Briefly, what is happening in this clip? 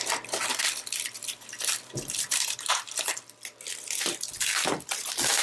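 Clear plastic wrap being pulled and peeled off a foam-padded metal rack rail, crinkling and crackling in irregular bursts.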